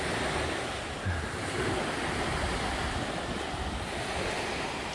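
Small sea waves washing onto a sandy beach, a steady surf hiss, with wind buffeting the microphone. A short low thump comes about a second in and another at the end.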